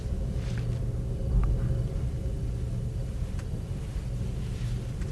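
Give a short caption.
A low, steady rumbling hum, with a few faint soft ticks over it.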